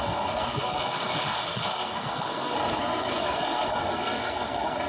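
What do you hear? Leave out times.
Helibras HM-1 Panther twin-turbine helicopter with a shrouded fenestron tail rotor, running at takeoff power as it lifts into a hover and departs: a loud, steady turbine whine over the beating of the main rotor.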